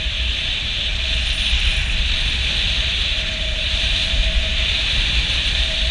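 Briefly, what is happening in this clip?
Wind buffeting a helmet-mounted GoPro and skis hissing over groomed snow during a fast downhill ski run.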